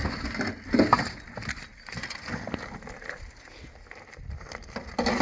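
Steel shovel scraping and scooping stony dirt and dropping it into a metal wheelbarrow: a few short, gritty scraping strokes, the loudest at the start, about a second in and near the end.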